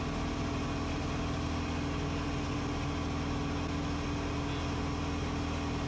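Steady drone of a Van's RV-14's piston engine and propeller in cruise flight, heard inside the cockpit. It holds one unchanging pitch throughout.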